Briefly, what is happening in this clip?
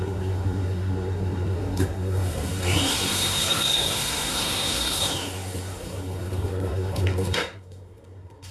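Toilet in a Metro-North M7 railcar restroom flushing.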